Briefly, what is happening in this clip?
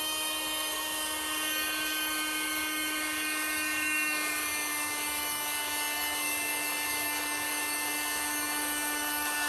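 Handheld electric air pump spinning up and running steadily as it inflates a small Luno air-mattress insert, its pitch sagging slightly as the insert fills.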